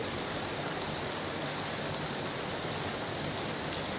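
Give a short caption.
Steady rain falling, an even hiss with no breaks, mixed with water running along a concrete drainage channel.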